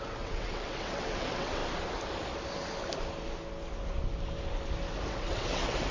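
Small surf waves washing onto a sandy beach, with wind buffeting the microphone.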